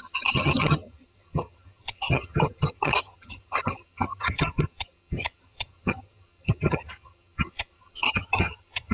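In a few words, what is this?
mouse and keyboard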